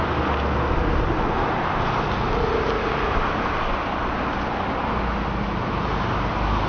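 Sports cars driving slowly past in street traffic, a Mercedes-Benz SLS AMG and then a Porsche 911, engines running with a steady low rumble and road noise.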